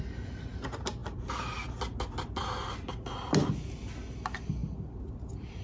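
Small metal engine parts being handled on a workbench: rustling with light clicks, and one sharp knock about three and a half seconds in, with a few lighter clicks after it.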